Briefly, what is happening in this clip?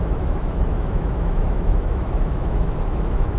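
Steady low rumbling background noise of a large exhibition hall, with no distinct events.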